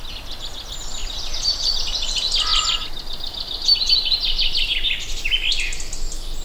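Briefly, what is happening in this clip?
Wild birds calling outdoors.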